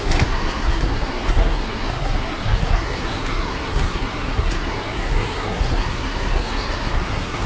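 Outdoor ambience on a walk along a road: a steady rush with low wind rumble, the occasional crunch or click of footsteps, and faint, scattered high bird chirps.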